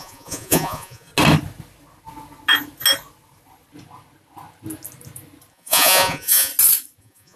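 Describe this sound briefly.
Cookware clatter while cooking a curry: scattered sharp clinks and knocks of utensils against a pan and its glass lid.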